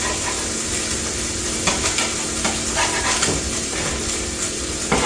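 French toast and Canadian bacon sizzling in a frying pan, with a steady hiss. A slotted spatula scrapes and taps against the pan a few times as the food is moved and turned.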